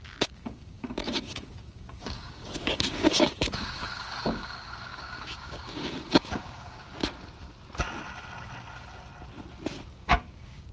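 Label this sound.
idler pulley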